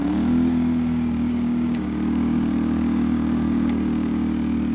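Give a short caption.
Yardworks 950W inverter generator running steadily under a light-bulb load, its engine speed stepping up or down a few times.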